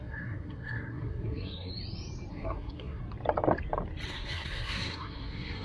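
Spinning reel cranked to retrieve a lure just after a cast: a cluster of sharp clicks about three seconds in, then a steady whirring from the reel over the last couple of seconds.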